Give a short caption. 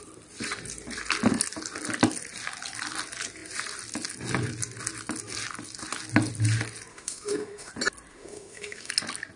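A bare hand squishing and kneading flour and water into thick batter in a steel plate: irregular wet squelching and crunching, with a couple of louder thuds.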